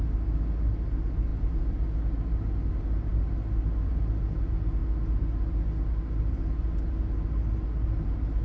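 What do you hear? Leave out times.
Steady low road and engine rumble inside the cabin of a moving VW Caddy, holding an even pace throughout.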